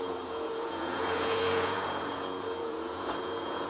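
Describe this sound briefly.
Upright vacuum cleaner running over carpet.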